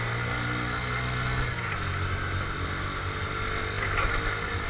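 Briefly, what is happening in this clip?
Small motorcycle engine running at low street speed, heard from an on-board camera with road and wind noise.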